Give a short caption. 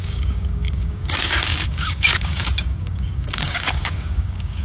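Dry bamboo leaf litter crunching and crackling in irregular snaps.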